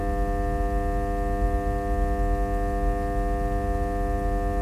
Weißwasser, Germany - Transformer house 1 - electrical hum
The electricity drives water pumps that keep the mine from flooding.
Weißwasser/Oberlausitz, Germany, October 2016